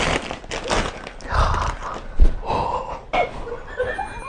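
Plastic carrier bag rustling and crinkling as a gift is pulled out of it, with breathy gasps of surprise and a single thump near the middle.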